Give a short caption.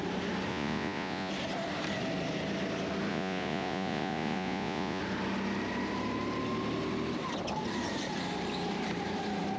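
Go-kart motor driven hard around a track.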